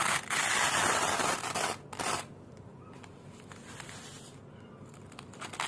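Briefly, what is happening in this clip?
Black hook-and-loop (Velcro) strips being pulled apart by hand with a crunchy ripping sound.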